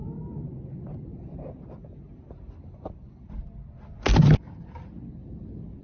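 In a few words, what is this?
cat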